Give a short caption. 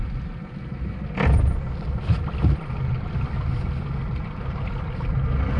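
A motor engine running with a steady low hum and scattered clicks.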